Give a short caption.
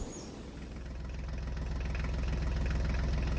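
Birds chirping in short, falling calls.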